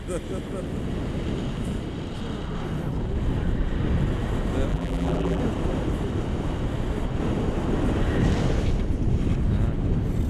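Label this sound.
wind noise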